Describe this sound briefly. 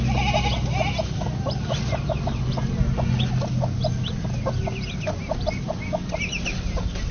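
Chickens clucking repeatedly, with a steady low hum underneath.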